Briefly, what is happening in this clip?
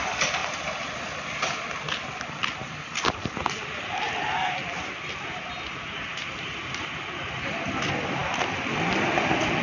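Outdoor street ambience on a nearly empty city road: a steady noise haze with scattered clicks.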